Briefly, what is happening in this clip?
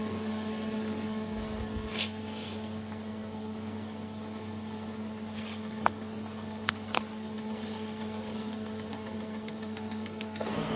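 HP LaserJet 5M laser printer warming up after power-on: its cooling fan hums steadily, with a few light clicks.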